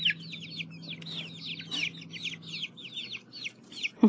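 Young chicks peeping over and over, a quick string of short, high, falling peeps, several a second. A brief, louder, lower-pitched sound cuts in about three and a half seconds in.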